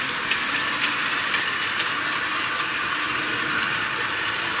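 Small model railway 0-4-0 tank locomotive with a can motor, pulling three coaches along the track in reverse: a steady, fairly quiet whirr of the motor and wheels with light clicks every half second or so.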